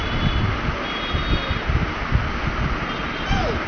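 Steady rumbling background noise with faint, high, thin beeping tones that come and go.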